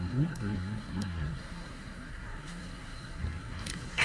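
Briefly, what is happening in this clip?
Steady low background rumble, with a few faint clicks from small plastic battery-holder parts being handled.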